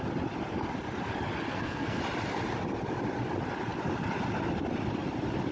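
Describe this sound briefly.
Wind buffeting the microphone over the steady wash of surf on a beach.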